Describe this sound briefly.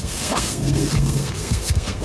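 Hands massaging a head: fingertips rubbing and pressing on the skin of the forehead, temples and scalp, with many small sharp clicks and crackles scattered throughout.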